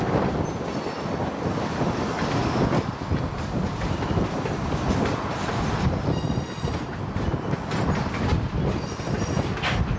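Freight train's covered hopper cars rolling past, a steady rumble of steel wheels on rail with clattering over the joints. Faint high-pitched wheel squeal comes in briefly a little past the middle and again near the end.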